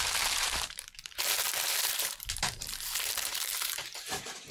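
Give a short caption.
Plastic trading-card wrapping crinkling and tearing as packs or a box are ripped open.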